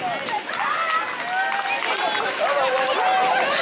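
Chatter of several people talking at once, their voices overlapping into a general babble.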